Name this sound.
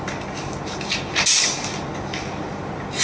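faucet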